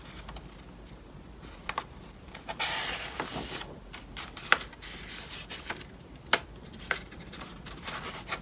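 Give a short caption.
Paper pages of a booklet being turned and rustling in bursts, with a hand sliding over the paper and a few sharp ticks.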